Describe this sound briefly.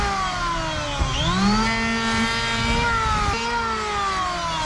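Corded electric hand planer running and cutting along a wooden strip.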